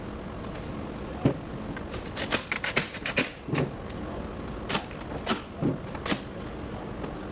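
Scattered clicks and knocks of hand tools and plastic and metal parts being handled in a car's engine bay as components are refitted after a battery change, with a quick run of clicks about halfway through, over a steady workshop hiss.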